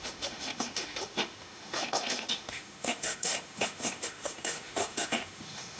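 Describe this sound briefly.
Metal spatula scraping and knocking against an iron kadhai while stirring and roasting crumbly semolina in ghee: a quick, irregular run of scrapes and clicks.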